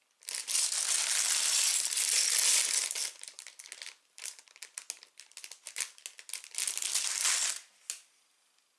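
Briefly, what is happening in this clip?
Clear plastic Lego parts bags crinkling as they are handled and held up, with the bricks inside shifting in small clicks. The rustling comes in bouts.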